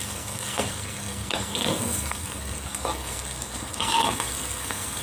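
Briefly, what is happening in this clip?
Prawn sambal sizzling steadily in a wok.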